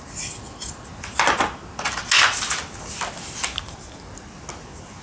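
Handling noises: a scatter of short rustles and light knocks from a plastic laser level and its case being handled and a paper instruction booklet being picked up. The sharpest knock comes about two seconds in.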